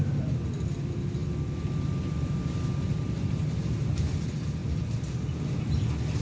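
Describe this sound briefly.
Stagecoach single-decker bus 21257 (YJ09 FWE) under way, heard from inside the saloon: a steady engine and road drone, with a faint whine that comes and goes and a few short knocks and rattles.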